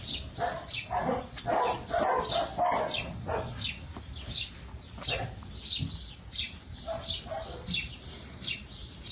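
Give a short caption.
Young dogs yapping and yipping in play.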